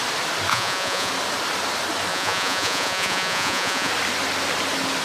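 Steady rushing background noise with a faint low hum, broken once by a sharp click about half a second in.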